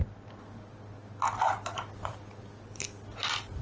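A few short scratchy taps and rustles of a fineliner pen and paper being handled on a desk, in small bursts spread over a few seconds, the loudest about one and a half seconds in.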